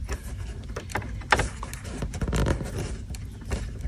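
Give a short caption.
Small plastic tap-style wire connector handled and pushed together by hand: faint scattered scrapes, rubs and light clicks as the purple wire's piece is inserted and tightened onto the orange-wire tap.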